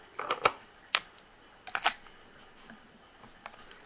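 A few light clicks as an adjustable spanner and an old brass gas cock are handled, in the first half.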